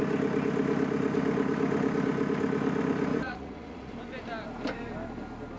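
JCB backhoe loader's diesel engine running steadily close by; about three and a half seconds in it drops away suddenly, leaving quieter background noise with faint voices.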